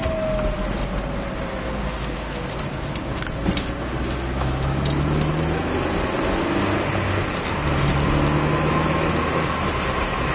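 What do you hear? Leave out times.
Car engine and tyre noise heard from inside the cabin.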